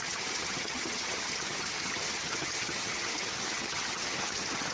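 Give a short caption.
Steady rain falling, an even hiss dotted with the ticks of individual drops.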